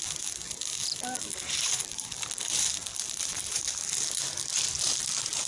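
Dry palm fronds crackling and rustling, with many small irregular snaps over a steady high hiss.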